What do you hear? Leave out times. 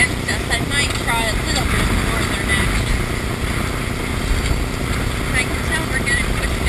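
Wind on the microphone and water rushing past the hull of a small sailboat heeled over and driving through choppy water.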